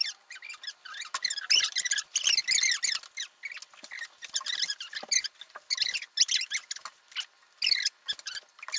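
Aluminium foil sandwich wrapper crinkling and crackling in a stop-start way as it is handled and peeled open.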